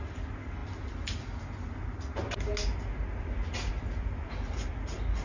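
Steady low room rumble with a few faint clicks and taps as a marker and tablet are handled on a wooden desk.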